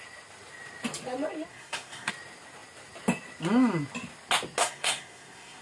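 Metal spoons clinking against ceramic plates during a meal: scattered sharp clicks, the loudest three in quick succession in the second half.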